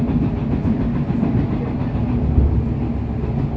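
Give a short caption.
LEW MXA suburban electric multiple unit heard from inside the passenger car.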